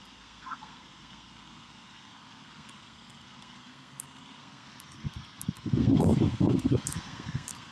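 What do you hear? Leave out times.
Typing on a computer keyboard: a few faint key clicks over a low steady hiss.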